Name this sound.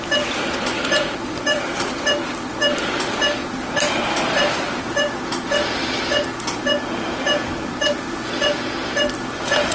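patient monitor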